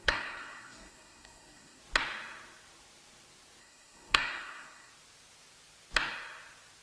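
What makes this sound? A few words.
knocks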